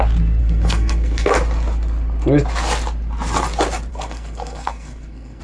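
Toy packaging being opened and handled: the crinkle and tearing of the wrapping of a blind-box toy cup, in a few separate sharp rustles, the strongest about one and a half seconds in.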